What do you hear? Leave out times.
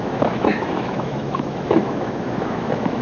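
Tennis rally.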